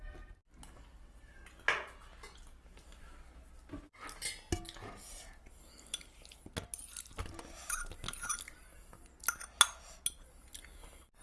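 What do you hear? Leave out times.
Close-miked eating sounds: chewing with many irregular sharp crunches and clicks as Maggi instant noodles are eaten by hand.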